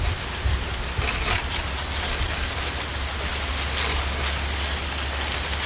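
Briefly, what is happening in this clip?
Steady hiss with faint scattered crackles over a constant low hum.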